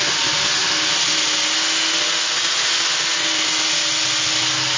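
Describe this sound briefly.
Hand-held angle grinder with a sanding attachment running steadily while sanding the wood of a carved vase, its motor tone held even under the rasp of the abrasive.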